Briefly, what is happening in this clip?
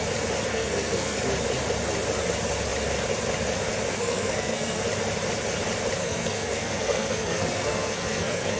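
Electric mixer motor running steadily while kneading egg pasta dough.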